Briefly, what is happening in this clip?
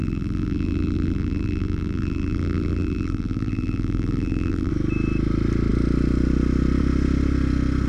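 TaoTao TBR7 motorcycle engine running at a steady low speed while riding a bumpy dirt trail, with rushing wind.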